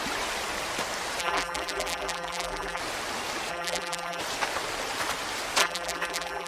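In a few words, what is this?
river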